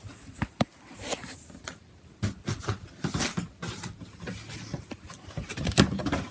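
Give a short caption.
Hands handling small Lego pieces and their packaging.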